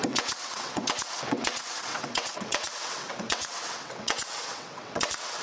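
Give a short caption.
Steady rushing noise throughout.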